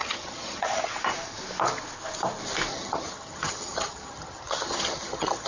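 A metal utensil stirring dry spice rub in a small metal cup, with a dozen or so irregular sharp clinks against the cup, the loudest about one and a half seconds in.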